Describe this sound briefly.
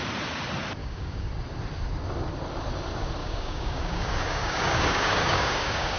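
Ocean waves surging in and crashing against a rock ledge, bursting into spray, with two big swells of rushing noise.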